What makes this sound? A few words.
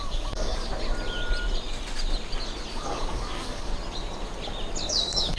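birds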